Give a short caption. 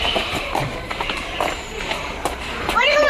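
Background chatter of people's and children's voices.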